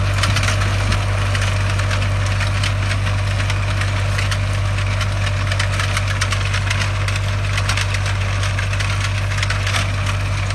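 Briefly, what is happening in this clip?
Steyr 768 tractor's diesel engine running steadily under load while it pulls a sugar beet inter-row cultivator, growing gradually fainter as the tractor moves away.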